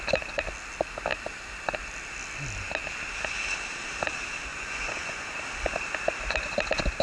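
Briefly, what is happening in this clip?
Scattered sharp clicks and knocks of gear and camera handling while a fish is reeled in and landed on light spinning tackle.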